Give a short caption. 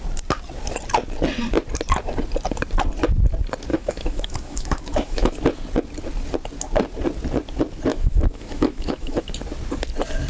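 Close-miked wet chewing and lip-smacking of a mouthful of soft, sticky chocolate food, full of irregular sticky mouth clicks.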